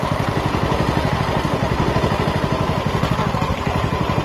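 Small boat engine running steadily, with a fast, even low pulse.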